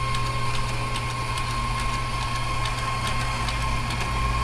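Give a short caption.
Electric coffee grinder grinding beans.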